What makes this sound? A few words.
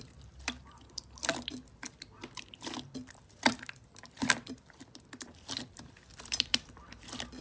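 slime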